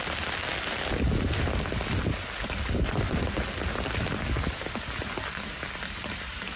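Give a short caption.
Steady rain falling.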